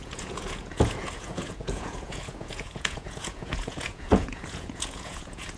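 Silicone spatula stirring grated beets and dressing in a glass bowl: faint, irregular scraping with a few sharper taps against the glass.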